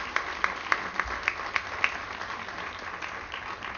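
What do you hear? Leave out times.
An audience applauding.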